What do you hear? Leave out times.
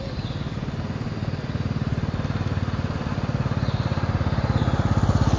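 A motor vehicle passing on the road.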